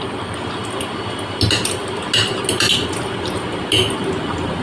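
Eating sounds of a person taking carbonara pasta with a fork and spoon: a few sharp, wet clicks and smacks, about five of them from one and a half seconds in, over a low steady background.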